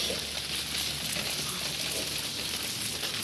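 Steady hiss of water overflowing from a rooftop water tank and spattering down the wall, with a fine crackle of drops: the tank is being overfilled and the water is going to waste.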